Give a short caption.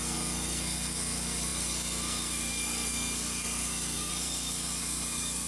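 EZ Boardwalk 40 band sawmill running steadily under load as its band blade saws a board off a squared cant: an even engine drone with a hiss on top.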